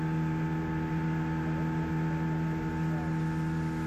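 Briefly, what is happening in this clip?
A boat's outboard motor running steadily at a constant speed, with a steady hiss over it.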